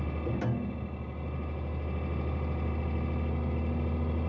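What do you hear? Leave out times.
Truck engine running steadily while driving, heard from inside the cab as a low, even drone.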